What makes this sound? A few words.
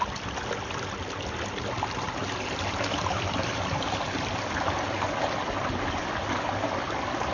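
creek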